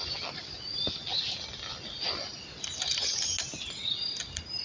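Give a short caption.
Footsteps scuffing and crunching irregularly on a dry, leaf-strewn forest trail.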